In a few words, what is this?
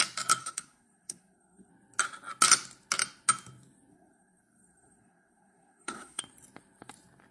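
fly-tying tools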